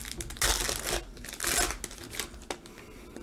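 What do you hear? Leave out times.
A foil trading-card pack torn open and crinkled by hand.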